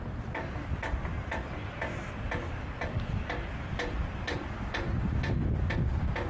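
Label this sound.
clicks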